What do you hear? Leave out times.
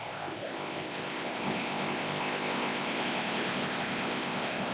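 Air bike's fan whooshing under a hard sprint.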